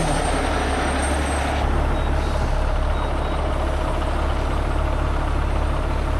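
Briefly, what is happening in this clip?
Heavy diesel trucks idling: a steady low engine rumble that holds level throughout, with no sharp events.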